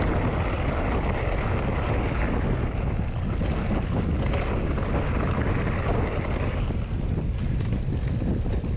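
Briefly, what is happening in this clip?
Mountain bike riding over a rough trail: wind buffeting the microphone over tyre noise.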